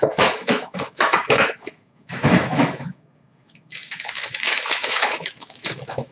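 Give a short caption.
Trading card packs and foil wrappers being handled: a run of short crinkles and clicks.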